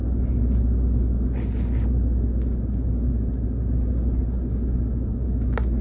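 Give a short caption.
2012 Chevrolet Avalanche's V8 engine idling steadily, heard as a low rumble inside the cab.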